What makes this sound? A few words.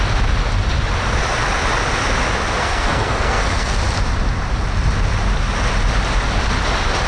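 surf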